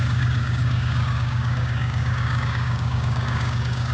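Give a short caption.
GE-built TE33A diesel locomotive engines running with a steady low drone, along with the rumble of a freight train's wheels on the rails. The sound fades slowly as the train moves away.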